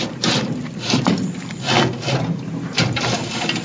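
An old rusted metal shelf on a boat's hull wall being gripped and shaken by hand, giving a few separate knocks and scrapes.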